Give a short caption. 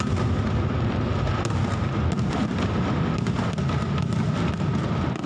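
Fireworks display: a dense, continuous barrage of aerial shells bursting, loud bangs running together with no pauses.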